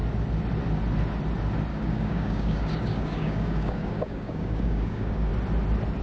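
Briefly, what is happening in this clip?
Carrier rooftop HVAC unit running: a steady low hum from its compressor and condenser fan.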